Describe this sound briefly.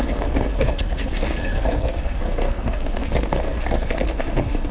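Wind buffeting the microphone over the rattle and rumble of a dog scooter rolling fast over a bumpy grass and dirt trail. A steady loud noise carries many small clicks and knocks from the frame and wheels.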